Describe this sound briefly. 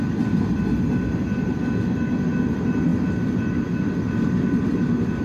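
BNSF intermodal freight train's cars rolling past: a steady, continuous rumble of wheels on rail.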